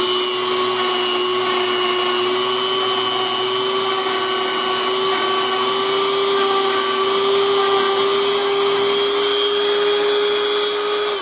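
Dremel rotary tool running at a steady high-pitched whine while it polishes the small steel hand (pawl) of a revolver's action. Near the end it is switched off and winds down, its pitch falling as it stops.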